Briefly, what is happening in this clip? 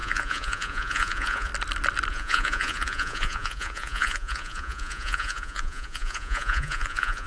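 Wind buffeting a camera microphone with a steady low rumble, and skis hissing over snow on a descent, with scattered clicks and a few louder bumps.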